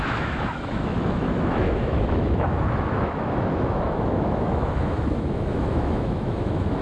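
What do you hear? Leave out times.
Loud rushing wind buffeting the microphone during a skydive, swelling and easing.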